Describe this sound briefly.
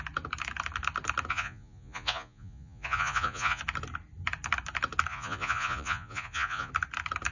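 Fast two-handed typing on a stock CIDOO ABM084 mechanical keyboard with prelubed Flamingo switches, not tape-modded: a dense run of key clacks that sounds like marbles dropping on a desk.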